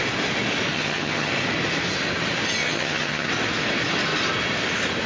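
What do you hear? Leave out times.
Freight cars of a manifest train rolling past: a steady rumble of steel wheels on rail with scattered clacks.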